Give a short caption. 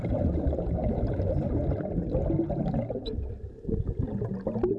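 Scuba diver's exhaled air bubbling out of the regulator, recorded through the underwater camera, in long irregular rushes with short pauses between breaths.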